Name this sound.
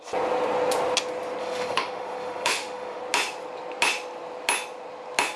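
hammer on anvil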